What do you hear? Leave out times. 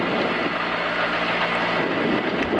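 Škoda rally car's engine heard from inside the cabin, running and revving in repeated surges.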